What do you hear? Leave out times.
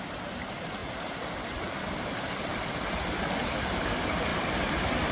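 Rushing water of a waterfall, a steady hiss that slowly grows louder.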